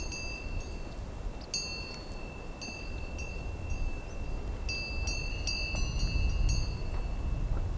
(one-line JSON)
{"title": "Unnamed Road, Chanaleilles, Frankrijk - cow bells and first snow", "date": "2015-10-07 10:53:00", "description": "October 2015, On a walk from Saugues to Le Sauvage. You can hear some wind in the recording. Top of a hill. Cows and small bells. First snow. And beside: many memories. (Recorded with ZOOM 4HN)", "latitude": "44.87", "longitude": "3.51", "altitude": "1209", "timezone": "Europe/Paris"}